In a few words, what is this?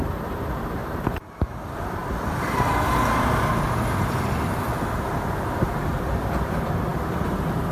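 straight razor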